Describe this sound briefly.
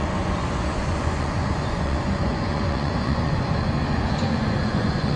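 Electric trams running on street track as they approach: a steady low rumble.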